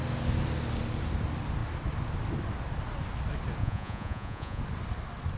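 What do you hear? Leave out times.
Wind buffeting the microphone: a loud, uneven low rumble with a hiss above it.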